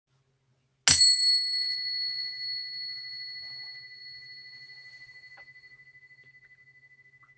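A small meditation bell struck once about a second in, its high, clear ring fading slowly with a slight wavering, closing a period of silent reflective meditation.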